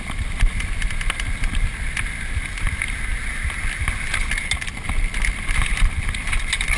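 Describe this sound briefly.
Mountain bike riding fast over dirt singletrack, heard from a GoPro on the rider: a steady low rumble of tyres and wind on the microphone, with frequent rattles and a few sharp knocks as the bike jolts over bumps.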